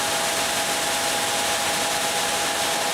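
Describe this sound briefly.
Bauer 2300 PSI brushless electric pressure washer spraying with the trigger held: a loud, steady hiss of the high-pressure water jet with a steady whine, starting abruptly. It is spraying through a small-orifice Ryobi nozzle and holding about 1900 PSI.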